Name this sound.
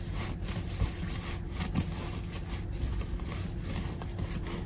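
rustling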